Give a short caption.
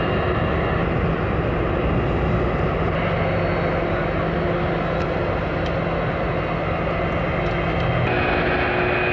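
Boeing 747 jet engines running steadily at taxi, a rumble with a hiss.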